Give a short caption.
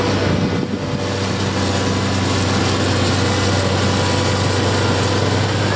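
Caterpillar 330D excavator's diesel engine running steadily under load, with a wavering hydraulic whine, while the steel bucket teeth scrape and knock against a concrete slab and broken concrete grinds and cracks. The knocks and scrapes come irregularly.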